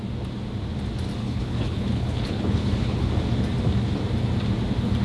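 Steady low rumble with a hum underneath: the background noise of the room and its sound system, with no voice over it.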